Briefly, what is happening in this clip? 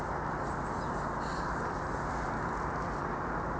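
Steady outdoor background noise, an even low rumble and hiss with no distinct hoofbeats or other events standing out.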